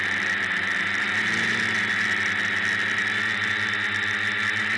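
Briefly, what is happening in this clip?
Multirotor drone's electric motors and propellers running, heard close up from the onboard camera as a steady buzzing whine. The pitch shifts up and down a few times as the motor speeds change in flight.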